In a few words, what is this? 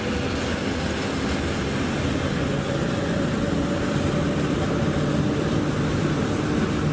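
electric locomotive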